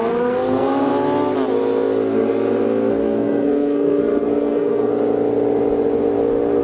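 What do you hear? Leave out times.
Ducati Panigale V4 superbike's V4 engine with a Termignoni full-system exhaust.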